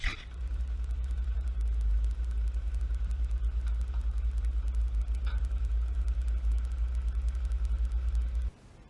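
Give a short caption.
Kubota tractor's diesel engine running as its front loader lifts a shrub out by the roots: a steady low rumble.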